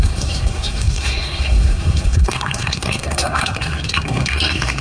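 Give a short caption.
Starch water dripping and trickling out of a tilted pot of boiled rice, drained past its lid into a pot below, with many small drips and clicks.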